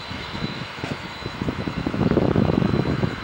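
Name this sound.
jet engine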